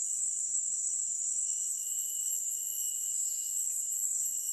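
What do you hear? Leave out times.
Steady high-pitched chorus of forest insects.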